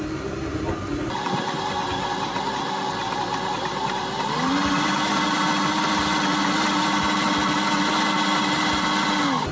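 Stand mixer motor running with its dough hook kneading a stiff, heavy dough. About four and a half seconds in its pitch rises to a higher steady whine, and it winds down and stops just before the end.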